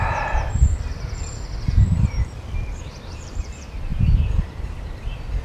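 Low rumbling buffets on the microphone come and go, loudest at the very start and again about one and a half and four seconds in, while small birds chirp and trill faintly in the background.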